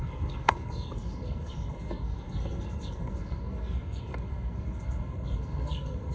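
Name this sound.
bird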